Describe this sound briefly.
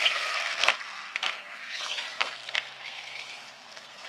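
Atomik MM 450 RC dirt bike's electric motor and drivetrain running as it is driven over grass, rising and falling in three spells of acceleration.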